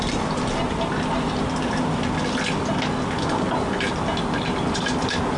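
Thick sauce dripping and plopping from a cooking pot into a blender jug as a spatula scrapes it out, with scattered soft clicks of the spatula against the pot.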